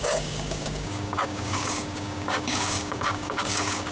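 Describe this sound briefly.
Pencil drawing on paper, faint: many short, irregular scratchy strokes as lines are sketched.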